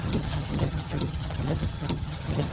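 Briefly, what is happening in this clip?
Heavy rain pattering on a car's windshield and roof, heard inside the cabin, over the hiss of tyres on the wet road.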